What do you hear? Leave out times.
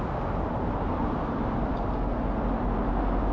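Road traffic noise.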